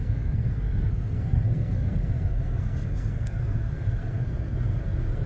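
Inside a moving car's cabin: a steady low rumble from the engine and the tyres on the road.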